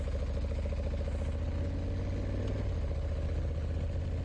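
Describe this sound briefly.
Honda CRF1100L Africa Twin's parallel-twin engine running steadily while the motorcycle is ridden on the road, with wind rushing over the microphone. It starts abruptly.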